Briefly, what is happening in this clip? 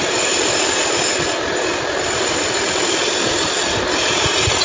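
Lathe cutting tool turning down the spray-welded coating on a hydraulic screw shaft: a steady scraping hiss of the cut, with a few short dips in level.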